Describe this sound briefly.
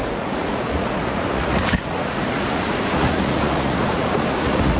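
Whitewater rapids of a flooded, muddy river rushing steadily and loudly around a kayak, with wind buffeting the microphone.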